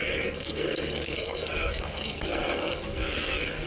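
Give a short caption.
A rock climber breathing hard and rhythmically close to the microphone while moving up the rock, with a few sharp clicks of gear or hands against the limestone.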